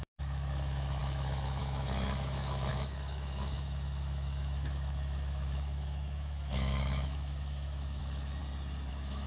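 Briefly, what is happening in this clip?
Heavy diesel engines of a dump truck and a small crawler bulldozer running steadily at low speed, a continuous low drone with a few scattered clanks and knocks.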